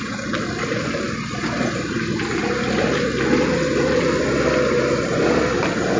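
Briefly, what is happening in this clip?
Steady rushing noise of travel along a rough, corrugated dirt road, with a vehicle engine running low underneath.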